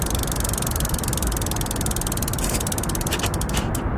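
Bicycle freewheel ratchet ticking rapidly as the wheel spins freely. The clicks slow into a few separate ticks near the end, over a low rumble.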